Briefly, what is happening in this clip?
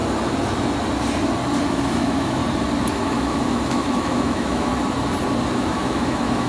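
Air-powered tire buffer running steadily against a truck tire's rubber, roughing it for a patch: a constant whirring hiss.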